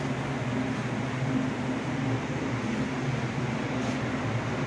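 Steady machinery drone of the offshore vessel, a low even hum with a noisy rush over it, heard inside its enclosed lifeboat.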